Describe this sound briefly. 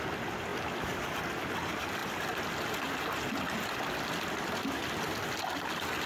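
River water rushing steadily through and around a small sluice box set in the current, with splashes now and then as gravel is poured from a bucket into the box.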